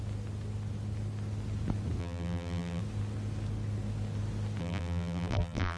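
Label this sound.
knocks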